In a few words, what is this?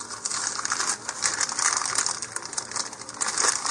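plastic bag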